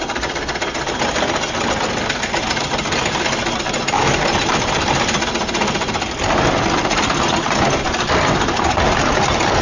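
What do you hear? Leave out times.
Foosball table being played: rods sliding and spinning.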